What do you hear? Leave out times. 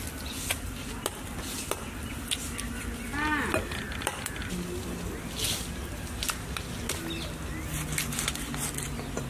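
A long knife chopping raw chicken on a wooden log chopping block.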